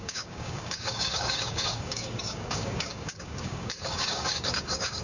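Long steel spoon stirring and scraping egg bhurji around a black wok: repeated metal scrapes and clinks against the pan.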